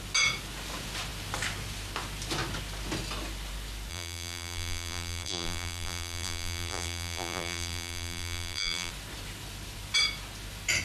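Scattered sharp clinks of kitchen utensils and dishes at a sink, some with a brief metallic ring, a few coming close together near the end, over a low steady hum.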